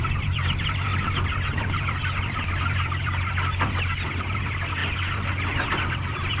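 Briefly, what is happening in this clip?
A flock of young Cornish cross broiler chickens calling constantly, many overlapping high peeps and clucks, over a steady low hum.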